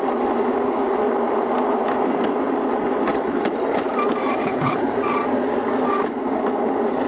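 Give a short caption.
Playmobil toy train's small electric motor and gears running steadily along garden track, heard close up.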